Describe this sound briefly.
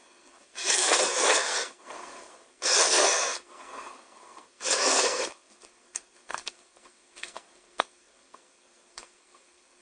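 A person slurping instant cup ramen noodles.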